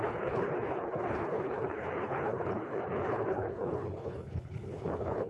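The 1952 Ford grain truck's eight-cylinder gas engine running at a steady idle, heard as a continuous loud rumble with wind buffeting the microphone.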